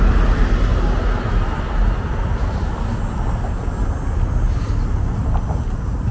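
A car going by on the street, its road noise loudest at the start and fading over the first couple of seconds, leaving a quieter steady traffic background.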